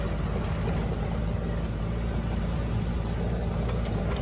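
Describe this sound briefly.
Jeep engine running steadily under load while driving over a rough dirt track, heard from on board.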